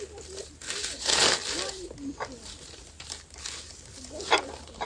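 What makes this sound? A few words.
rustling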